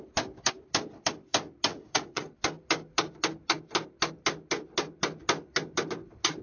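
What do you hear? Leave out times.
Hammer striking a chisel along the painted steel edge of a truck cab frame, chipping off old paint.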